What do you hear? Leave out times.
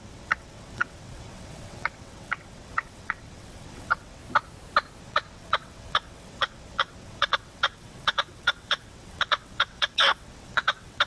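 Red-legged partridge calling.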